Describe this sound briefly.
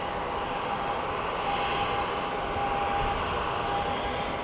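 Jet airliner's engines running on the ground: a steady rush and whine.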